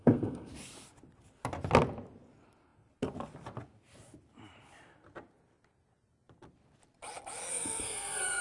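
Knocks and clunks of handling on wooden panels, then, about six and a half seconds in, a cordless drill driving a screw into the wood for nearly three seconds, its whine dropping in pitch as it slows near the end.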